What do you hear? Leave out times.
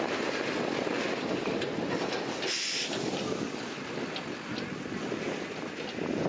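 Heavy diesel dump trucks running, a steady engine noise mixed with wind on the microphone.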